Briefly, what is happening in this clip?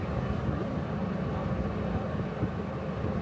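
Steady low engine drone with a constant hum and rumble, unbroken throughout.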